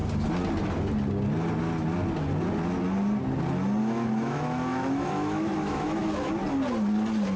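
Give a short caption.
Race car's engine running hard on a gravel track, heard from inside the car, its pitch rising and falling again and again as the driver works the throttle, over a steady rush of tyre and gravel noise.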